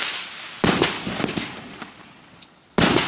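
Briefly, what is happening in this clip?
F4-category professional display fireworks.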